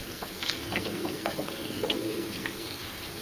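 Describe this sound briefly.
Fishing line being reeled in after a cast: a soft steady reel whir with many scattered light clicks and small water splashes, as a topwater popper is worked back across the surface.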